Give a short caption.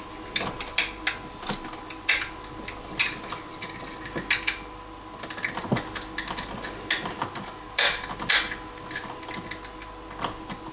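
Small screwdriver turning and tightening the terminal screws of a Sonoff T0 Wi-Fi wall switch, making irregular light clicks and ticks on the screws and plastic housing.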